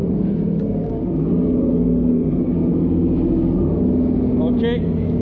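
Ship's machinery running, a loud steady low drone with a few steady tones in it, heard below decks; a short voice sounds near the end.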